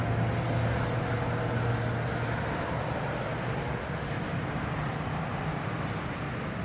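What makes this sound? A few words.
siren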